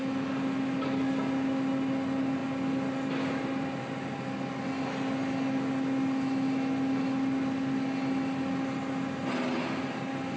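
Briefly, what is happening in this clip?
Industrial machinery running on a production line with a double rollover machine.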